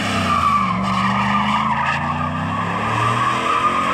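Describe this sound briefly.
Pickup truck doing a burnout: tyres squeal continuously against the pavement while the engine revs, its pitch sagging and climbing again a few times.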